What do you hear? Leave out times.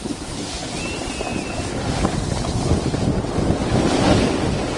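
Wind buffeting the microphone while skiing downhill, with skis hissing over the snow, the rush surging louder a few times.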